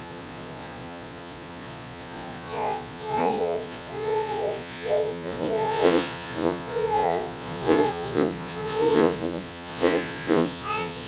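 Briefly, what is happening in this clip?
A spoon stirring beef, bitter gourd, onions and tomatoes frying in a pot, with repeated clinks and pitched scrapes against the metal over the sizzle of the oil.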